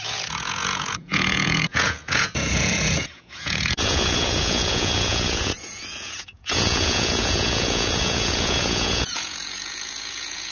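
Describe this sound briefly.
A run of cordless power tool clips cut together: a cordless drill running a hole saw through wood, and cordless impact drivers driving long screws into timber. The clips change abruptly, with motor whines rising in pitch and loud stretches of impact hammering.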